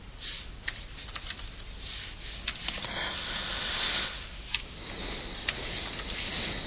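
Computer keyboard typing: scattered, irregular key clicks as a short name is typed and corrected, with a soft hiss in between and a sharper click near the end.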